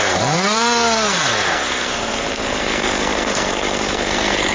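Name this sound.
chainsaw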